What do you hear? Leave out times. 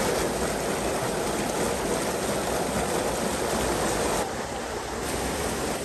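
A small waterfall cascading over boulders into a rocky stream.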